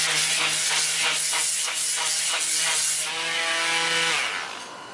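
Corded electric palm sander running against a wooden axe handle, its sanding strokes coming about three a second over the motor's steady hum. A bit past three seconds in it comes off the wood and the motor winds down, falling in pitch for about a second before it stops.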